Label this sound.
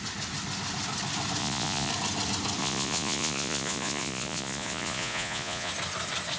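diesel train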